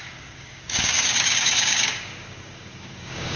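Pneumatic impact wrench hammering on the wheel nuts of a large mining haul truck: a brief burst right at the start and a burst of about a second a second in, with rapid rattling blows. A low rumble builds near the end.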